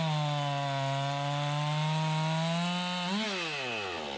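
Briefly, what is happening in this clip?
Two-stroke chainsaw cutting wood.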